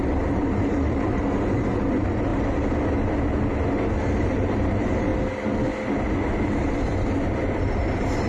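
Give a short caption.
Interior noise of an MTR M-Train electric multiple-unit running: a loud, steady rumble of wheels on the track with a faint steady whine above it.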